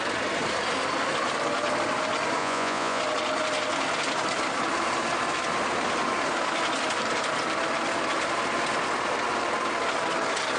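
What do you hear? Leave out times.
Small tractor's engine running steadily under load while it drives a rear-mounted rotary tiller through the soil, the tiller's gears and blades adding a dense mechanical clatter. The engine's pitch drifts slowly up and down.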